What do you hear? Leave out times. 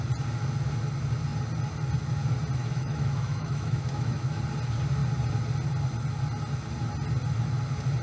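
Steady low background rumble, like a machine or ventilation hum, unchanging throughout with no distinct events.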